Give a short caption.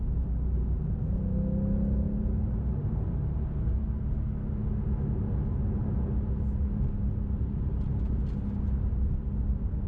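Porsche 991 Carrera S's 3.8-litre flat-six engine heard from inside the cabin while driving, over a steady low rumble of road noise.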